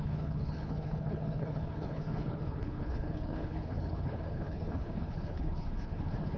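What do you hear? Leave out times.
A KiHa 110-series diesel railcar running along the line, heard from inside the car: a steady rumble of engine and wheels on the rails, with low steady hum tones from the engine and drivetrain that shift a few times.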